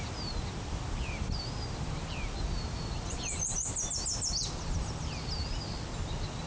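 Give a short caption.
Songbirds singing on the shore.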